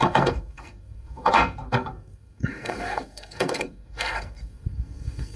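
Cover of a rack server being handled and set in place on the chassis: a string of short, sharp plastic and metal knocks and clicks, the loudest about a second in.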